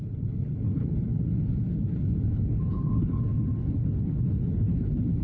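Steady low rumble of an airliner's cabin noise, jet engines and rushing air heard from a window seat during the descent before landing, growing louder about half a second in.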